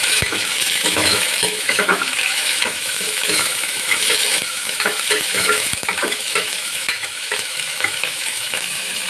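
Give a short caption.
Chopped onions and whole spices sizzling in hot oil in an aluminium pressure cooker.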